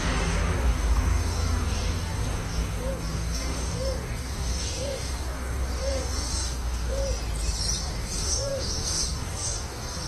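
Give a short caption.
Birds chirping at dusk.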